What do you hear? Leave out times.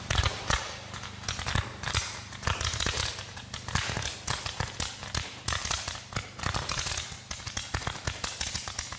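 Fireworks firing in quick succession.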